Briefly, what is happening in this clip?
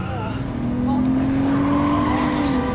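Car engine revving as the car is driven hard. Its pitch climbs steadily.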